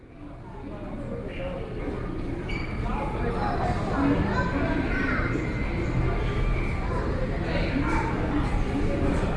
East Nanjing Road Station, Shanghai - walking in the station
walking in the station, Binaural recording, Zoom H6+ Soundman OKM II
Shanghai, China, 23 November 2013